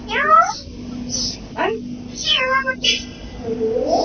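African grey parrot mimicking a cat's meow: several short meow-like calls that bend up and down in pitch, spread through the few seconds, with a brief high chirp between them.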